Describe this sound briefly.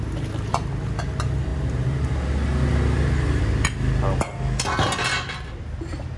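A metal ladle clinks against a large steel stockpot and a ceramic bowl as beef broth is ladled and poured into a bowl of sliced meat and herbs.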